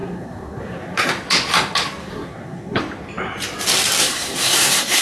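A plastic water bottle set down on a glass tabletop, a few sharp knocks about one and a half seconds in, then a plastic bread bag rustling and crinkling for about two seconds as it is picked up.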